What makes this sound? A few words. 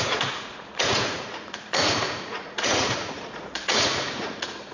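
scooter kickstart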